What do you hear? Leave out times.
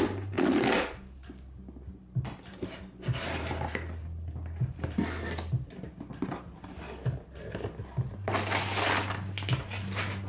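Cardboard phone packaging being handled: a tear strip pulled, the box opened, and card inserts and sleeves rustled and slid out, in irregular scraping, rustling bursts.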